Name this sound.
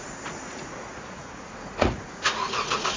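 car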